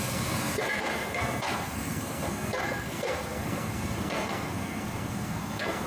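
Resina bottle-capping machine running: a steady mechanical hum with irregular sharp metallic clacks, some ringing briefly.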